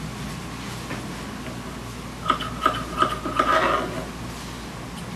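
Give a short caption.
Grooming scissors snipping a Yorkie puppy's coat.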